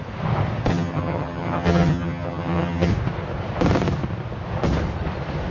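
Aerial firework shells bursting in quick succession, a loud bang about once a second over a steady low rumble.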